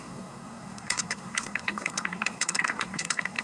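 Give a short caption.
Glass marbles clicking against one another and the wooden parts as a hand-cranked wooden rotary marble lift is turned, in three runs of rapid clicks with short pauses between. The lift is working smoothly, without jamming.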